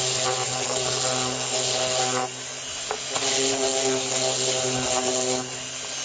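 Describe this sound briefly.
Bosch random orbital sander running steadily, sanding down the sharp edges of a wooden box.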